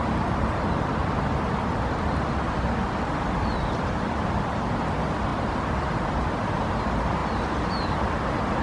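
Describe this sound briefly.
Steady rumble of distant city traffic, with a few faint, short high chirps now and then.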